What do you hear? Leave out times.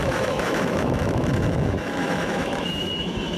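Boosted Board electric skateboard rolling over asphalt.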